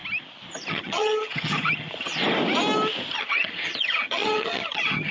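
A girl laughing breathily over short, even-pitched squeaks that come about every second and a half, with a few light clicks, as an outdoor metal exercise machine with foot pedals is worked.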